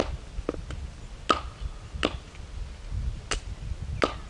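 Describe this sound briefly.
Wood being chopped.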